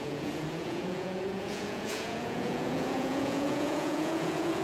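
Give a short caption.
An 81-717.5/81-714.5 metro train pulling away from the platform, its traction motors whining in a steadily rising pitch as it accelerates and growing louder.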